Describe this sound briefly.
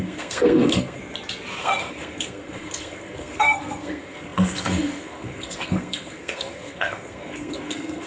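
Eating by hand from steel plates: wet chewing and mouth sounds, fingers mixing rice on the metal.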